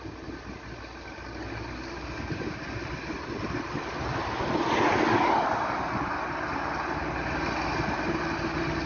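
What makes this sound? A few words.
tractor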